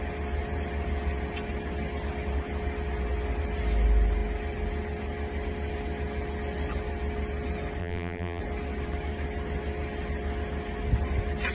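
Steady background hum with two held tones over a low rumble, a brief low thud about four seconds in, and a couple of short rustles near the end.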